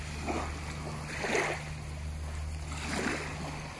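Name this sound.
waves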